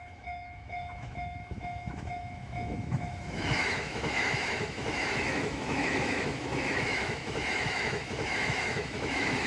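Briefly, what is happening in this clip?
Japanese railway level-crossing warning bell ringing with a fast, steady, repeating ding.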